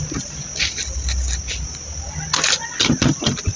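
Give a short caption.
Hands handling a paper bookmark and a pen on a tabletop.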